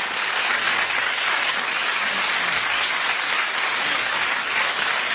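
Studio audience applauding steadily, a dense, unbroken clapping, with a few voices faintly heard beneath it.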